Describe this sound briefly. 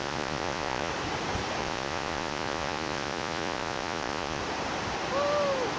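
Steady rushing of a fast river's rapids and a waterfall, an even noise of water without a break.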